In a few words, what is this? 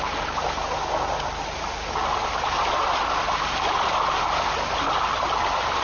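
water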